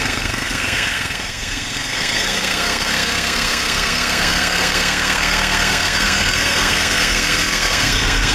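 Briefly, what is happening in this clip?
Honda 450 ATV's single-cylinder four-stroke engine running under way, its pitch rising and falling several times mid-way as the throttle is worked, with wind noise and rumble on the helmet-mounted microphone.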